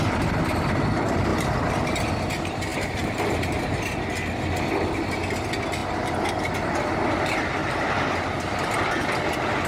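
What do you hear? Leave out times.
Ing. Bonfiglioli Drake 16 hammermill compact shredder plant running: a loud, steady machine drone with a continual clatter of sharp metallic knocks from scrap being shredded and conveyed.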